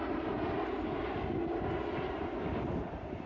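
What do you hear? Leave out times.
Boeing 767 jet airliner landing: a steady jet-engine roar that swells as it passes close and touches down, with a deeper, heavier roar after touchdown.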